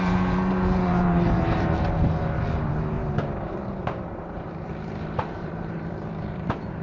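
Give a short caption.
Petrol engine and propeller of a 50%-scale clipped-wing Piper Cub RC plane flying overhead.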